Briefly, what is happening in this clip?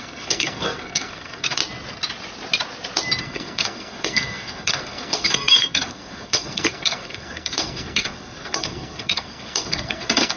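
Hand-hammer blows on a handled top tool held against a red-hot steel axe head on a steel-post anvil.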